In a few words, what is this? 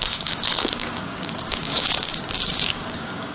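card pack wrapper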